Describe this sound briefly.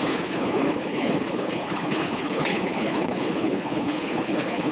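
Passenger express train coach running along a station platform: a steady rumble of wheels on the rails with clickety-clack from the rail joints.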